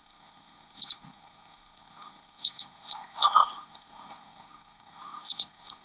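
Computer mouse button clicks: a quick double click about a second in, then two short clusters of sharp single and paired clicks, with near silence between them.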